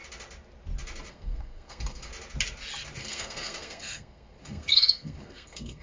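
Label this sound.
canary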